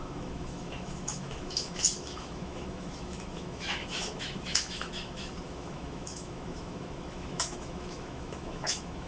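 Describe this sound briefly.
Close-miked eating sounds: about ten short wet smacks and sticky clicks of lips, mouth and fingers as oily braised pork adobo is picked up by hand, bitten and chewed.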